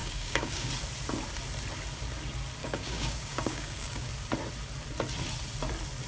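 Chili spice paste with dried prawns sizzling in oil in a metal pot, stirred with a wooden spoon that knocks against the pot about seven times over a steady frying hiss. The paste is being fried until fragrant.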